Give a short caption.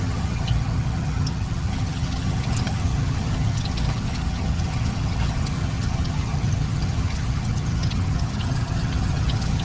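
Battered catfish frying in hot grease.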